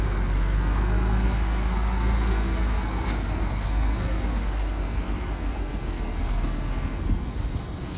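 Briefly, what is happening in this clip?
Heavy diesel engines of earthmoving machinery (bulldozer and dump trucks) running steadily, the engine pitch dipping and rising in places as they work.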